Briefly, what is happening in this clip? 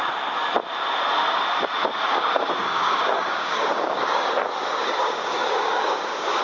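Twin jet engines of a Boeing 737 at go-around thrust as it climbs away overhead after an aborted crosswind landing.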